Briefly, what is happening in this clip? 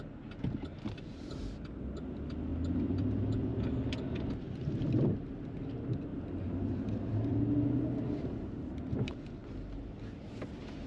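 Car engine and road noise heard from inside the cabin while driving on a wet road.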